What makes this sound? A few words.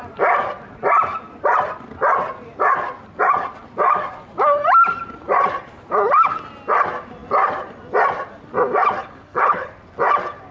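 dog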